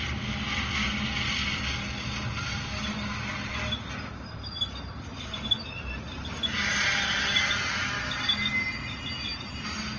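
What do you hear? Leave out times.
Freight train of autorack cars rolling past: a steady low rumble of wheels on rail.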